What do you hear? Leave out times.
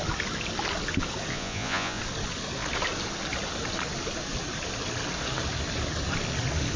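River water running, with wind on the microphone and scattered clicks and knocks.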